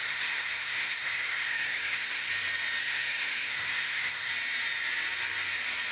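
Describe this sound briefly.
Multi-blade circular rip saw running and cutting timber fed through its rollers: a steady high whine of the blades over a constant low motor hum.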